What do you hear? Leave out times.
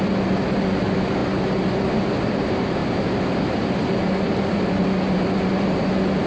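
New York City subway R62 train pulling into an underground station: a steady loud rumble of wheels on rail with a constant hum.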